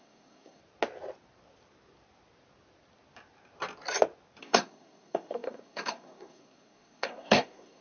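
Drafting tools being handled on a drawing board: a scattered series of short, sharp clacks and taps of rulers and a scale being picked up and set down.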